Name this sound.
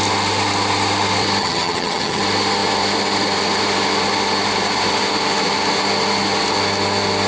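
electric motor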